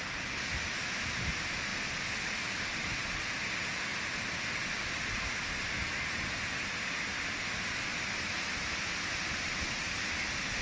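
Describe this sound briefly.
Waterfall's steady rush of falling water, an even hiss that holds unchanged throughout.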